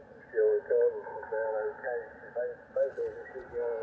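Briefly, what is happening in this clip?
Single-sideband voice from a 75-meter amateur contact coming through a Yaesu FTdx5000MP receiver's speaker, with band hiss. The audio is narrowed to under about 2 kHz by the radio's DSP narrow filter with IF shift engaged.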